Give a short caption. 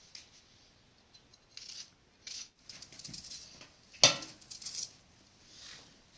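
Small kitchen knife slicing an onion held in the hand: scattered crisp cuts, with onion slices falling onto a metal tray.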